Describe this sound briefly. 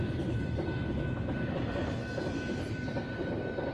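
Loaded double-stack container well cars of a BNSF freight train rolling past, wheels clacking steadily over the rails, with a thin steady high tone running along above the rumble.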